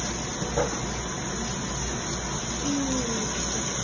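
Steady hiss of chicken frying in oil in a pan on the stove, with a faint knock about half a second in.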